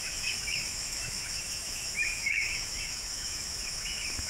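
Steady, high-pitched insect chorus, with short chirps now and then over it and a louder cluster of chirps about two to two and a half seconds in.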